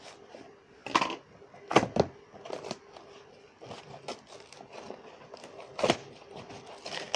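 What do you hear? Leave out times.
Cardboard parcel being unpacked by hand: tape slit with a blade, cardboard torn and plastic wrapping crinkled, in irregular bursts of ripping and rustling.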